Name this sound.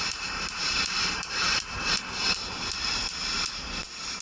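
spark igniter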